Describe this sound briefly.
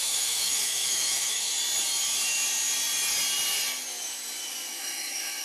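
Homemade golf-cart-powered sawmill spinning up with a rising whine.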